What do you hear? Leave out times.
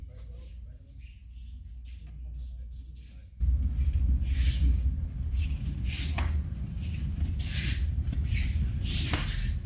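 Many bare feet shuffling, scuffing and slapping on foam judo mats, with gi cloth rustling, as a group drills stepping footwork.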